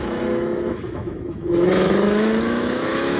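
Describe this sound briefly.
Ford Mustang GT's 5.0-litre V8 accelerating hard. Its pitch rises in three pulls.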